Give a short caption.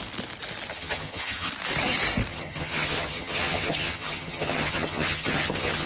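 Clear plastic wrapping crinkling and crackling as hands pull and peel it off a cardboard box.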